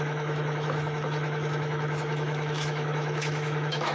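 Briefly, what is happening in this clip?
A steady low machine hum, with a few short, sharp cracks as crisp phuchka (pani puri) shells are broken open and eaten.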